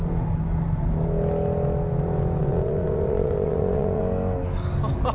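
Shelby GT350R's 5.2-litre flat-plane-crank V8 heard from inside the cabin, pulling hard at steady high revs along the track, with a brief break in the sound near the end.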